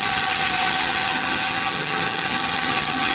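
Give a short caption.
Cordless drill running at a steady speed, turning the rod chucked in it: a constant motor whine with a hiss.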